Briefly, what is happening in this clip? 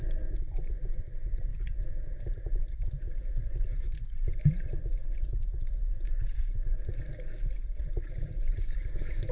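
Water rumbling and gurgling around an underwater camera, muffled and low.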